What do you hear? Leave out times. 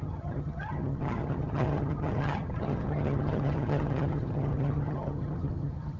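Wind buffeting the microphone in a loud, steady low rumble.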